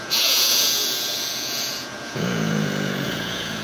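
A man's sharp, loud breath out, rushing hard onto the phone's microphone and trailing off over about two seconds. Then a low, steady hum in his throat runs to the end.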